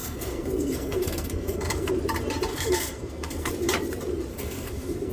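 Domestic pigeons cooing steadily, one coo running into the next, over a steady low hum.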